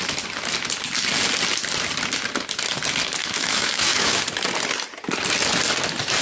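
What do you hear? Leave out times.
A grey plastic mailing bag crinkling and rustling as hands tear it open and pull it off a cardboard box. The noise comes in uneven bursts.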